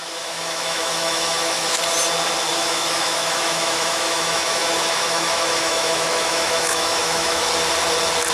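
Steady hum of distant EMD E8 diesel locomotives approaching, their engines a drone of several tones, fading in at the start.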